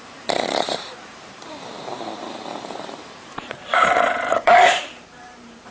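A pit bull-type dog vocalizing about four seconds in with a short two-part bark-like sound, the second part louder. A shorter, fainter sound comes about half a second in.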